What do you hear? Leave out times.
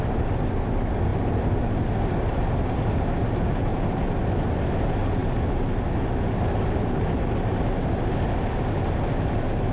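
Mazda MX-5 four-cylinder engine heard from inside the cabin at full throttle on track.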